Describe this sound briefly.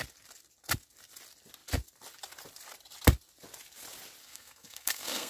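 Dry leaves and brush rustling and crackling, with about eight irregular sharp knocks and thuds.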